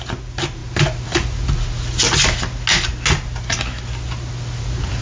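A deck of tarot cards being shuffled by hand: a run of irregular sharp clicks and card snaps, thicker around two and three seconds in.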